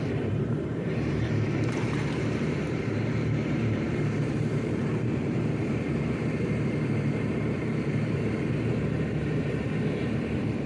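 Yamaha jet boat running steadily underway: a constant low engine drone with a rushing noise of water and wind over it.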